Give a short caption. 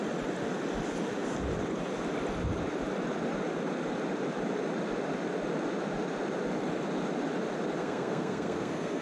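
Small moorland stream rushing steadily over rocks and a little fall.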